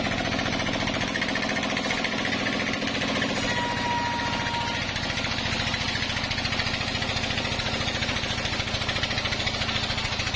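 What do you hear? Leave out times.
Sawmill log band saw and its drive running, a loud, steady, even machine noise as logs are fed along the saw table.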